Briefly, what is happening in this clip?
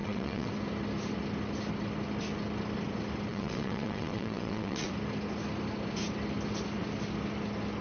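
Scania bus's engine cooling fan running with a steady drone while the bus stands idling, heard from inside the saloon.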